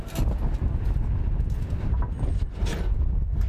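Strong wind buffeting the microphone, a steady low rumble, with a few brief knocks.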